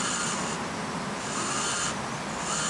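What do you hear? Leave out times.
Small electric motor of a homemade RC model boat whining in five short, irregular bursts, each spinning up with a brief rising pitch.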